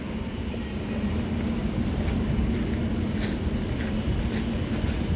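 Steady low rumble of a running vehicle engine with a constant hum, and a few faint clicks.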